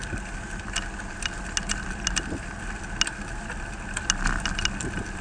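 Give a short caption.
Road traffic noise with cars passing, heard from a bicycle riding along a highway.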